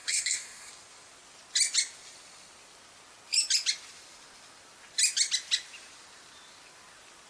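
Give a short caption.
Little woodpecker calling.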